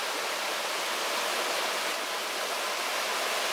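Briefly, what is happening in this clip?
Steady rush of running water from a stream.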